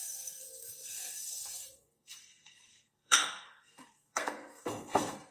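Granulated sugar poured from a small bowl into a steel pot of milk and vermicelli (shavige payasa), a soft hiss for about two seconds. Then a steel ladle knocks against the pot several times as the mixture is stirred, the first knock the loudest.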